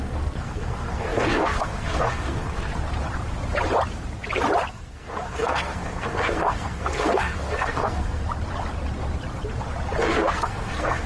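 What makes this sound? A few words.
water splashing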